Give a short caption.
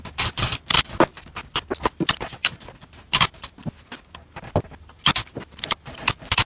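Claw hammer striking the handle of a wood chisel in runs of quick, irregular taps, chopping the rounded corners of a hole left by a round bit square to fit a post.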